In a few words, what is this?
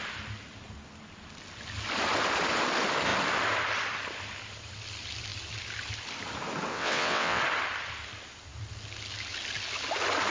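waves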